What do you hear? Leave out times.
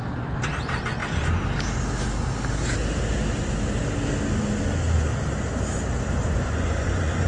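Outdoor background of a steady low rumble with a faint low hum.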